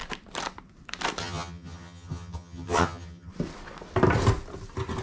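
Handling noise from a nylon plate carrier being turned over and handled by hand: irregular rustling and scraping of the fabric with crinkling of card and packaging, loudest about three seconds in and again just after four seconds.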